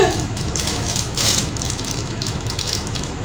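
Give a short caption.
Plastic packaging crinkling and rustling in the hands: bags of craft beads and a clear plastic packet of wire being handled and opened, with small scattered crackles and clicks.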